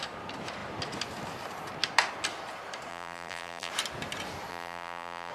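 Light clicks and taps of the dipstick being drawn from and pushed back into the oil fill tube on the John Deere Z335E mower's engine, the sharpest click a little under two seconds in. A steady hiss lies underneath.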